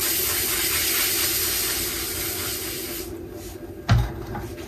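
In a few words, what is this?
water tap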